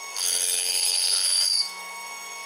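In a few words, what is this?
bench grinder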